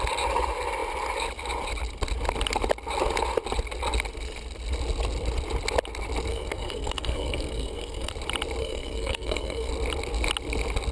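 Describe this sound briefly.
Mountain bike riding fast down a dirt trail, heard from a handlebar-mounted camera: a steady low wind rumble on the microphone, with the tyres on dirt and leaves and a constant clatter of the bike and camera mount over bumps.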